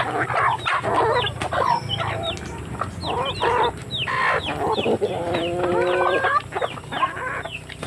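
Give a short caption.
A flock of hens and roosters clucking and squawking as they feed on green bananas.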